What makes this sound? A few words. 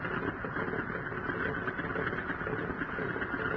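aircraft engine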